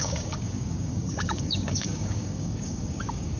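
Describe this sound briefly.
Otters chirping to one another: many short, high, falling chirps, scattered and overlapping, over a low steady rumble.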